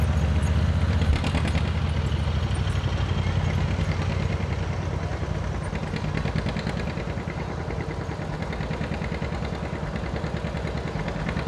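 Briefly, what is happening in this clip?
Engines of slow-moving parade vehicles.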